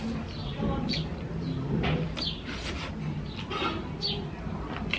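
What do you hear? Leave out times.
Close-up chewing and lip-smacking from someone eating rice and sukuti (dried meat) by hand: a string of short, wet mouth clicks and smacks.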